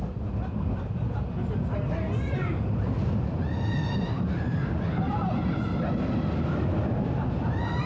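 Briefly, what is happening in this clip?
Arrow steel looping roller coaster train in motion, heard from a rider's seat: a steady, loud rush of wheel rumble and wind, with riders' screams and whoops rising and falling at several points.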